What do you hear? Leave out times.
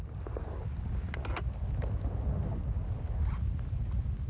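A low, steady rumbling drone of ambient film sound, with a few faint sharp clicks and rustles scattered through it.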